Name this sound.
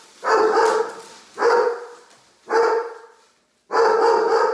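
dog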